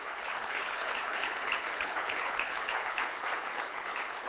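Audience applauding: the clapping swells in quickly and holds steady, with one clapper's claps standing out at about three a second.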